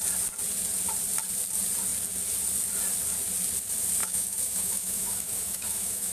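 Chopped onion, capsicum and green chillies sizzling in oil in a metal kadai while a spatula stirs them, scraping and lightly clicking against the pan now and then.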